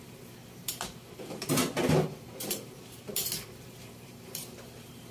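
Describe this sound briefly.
Metal cookware clanking and scraping on the stove: a wide aluminium pan and metal utensil knocking together in scattered sharp clinks, some with a short ring.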